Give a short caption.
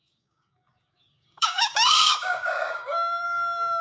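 Male green junglefowl crowing as a challenge call to rival males: a softer call first.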